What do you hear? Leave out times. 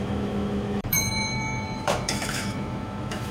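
Dishes and metal cookware clinking and knocking in irregular clatter.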